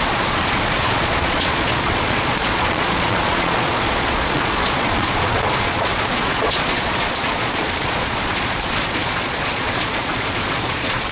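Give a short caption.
Rain falling steadily on stone paving and into a water-filled stainless steel dog bowl.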